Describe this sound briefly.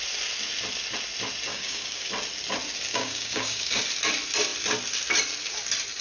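A dosa sizzling on a hot dosa tawa, a steady frying hiss, with repeated clicks and scrapes of a steel spatula against the pan.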